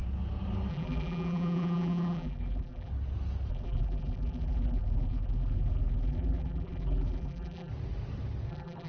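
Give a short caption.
Classic car engines running as the cruise drives along: a steady low rumble, with the engine note rising and falling a couple of times.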